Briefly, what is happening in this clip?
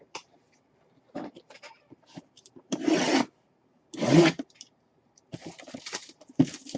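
Cardboard box being handled and opened by hand: irregular rubbing and scraping of cardboard, with a few sharp knocks and scuffs.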